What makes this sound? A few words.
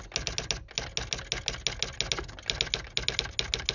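typewriter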